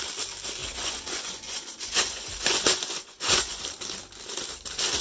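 A thin clear plastic packaging bag crinkling and rustling as it is peeled open and pulled off a pair of plastic angel wings, with several sharper crackles around the middle.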